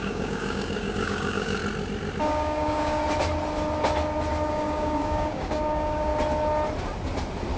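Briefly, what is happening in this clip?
Meter gauge train running, with rumble and wheel clatter on the rails.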